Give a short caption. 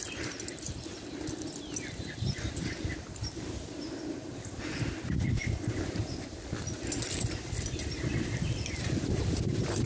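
Footsteps crunching and rustling through dry leaves and twigs.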